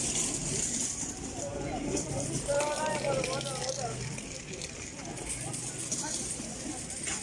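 Indistinct voices of people talking, with one voice standing out more clearly about two and a half to four seconds in, over a steady street murmur.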